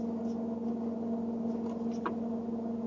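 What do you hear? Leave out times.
A steady hum made of a few even, pitched tones, with scattered faint clicks and taps from makeup compacts and brushes being handled.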